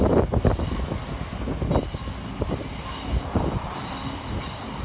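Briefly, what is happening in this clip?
Passenger train running across a long steel girder rail bridge: a steady rumble with several steady high-pitched tones ringing above it.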